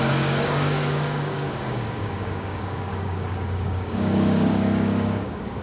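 Ford pickup truck's engine heard from inside the cab while driving, pulling under acceleration. Its note steps down about one and a half seconds in and swells louder again about three and a half seconds in.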